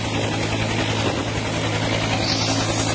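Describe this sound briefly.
Bell UH-1 Huey helicopter running on the ground with its rotor turning: a steady turbine and rotor drone with the rapid, even beat of the blades.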